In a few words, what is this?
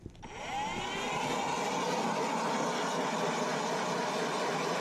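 ice auger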